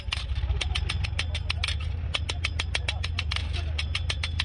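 A vehicle engine running with a steady low rumble that comes in at the start, over a stream of sharp clicks, several a second.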